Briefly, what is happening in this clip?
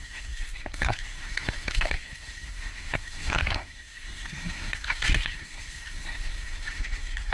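Skis sliding and scraping over groomed packed snow on a downhill run, with irregular sharp scrapes as the edges bite through turns, over a low steady wind rumble on the microphone.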